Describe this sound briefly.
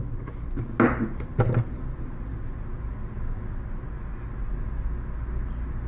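Small carving knife cutting into a basswood block: faint scraping and light clicking of the blade in the wood.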